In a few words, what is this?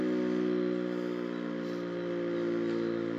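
siren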